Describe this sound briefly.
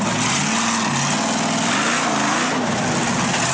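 Engines of lifted mud trucks revving up and down as they drive through deep floodwater one after another, their big tyres churning and throwing water.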